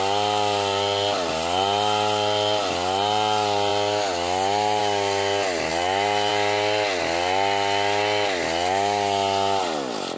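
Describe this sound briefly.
Stihl chainsaw running under load while ripping a log lengthwise.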